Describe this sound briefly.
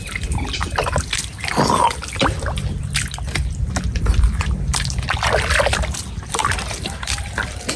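Bare feet squelching and sucking in soft, wet mangrove mud as a man walks, with irregular wet pops and clicks.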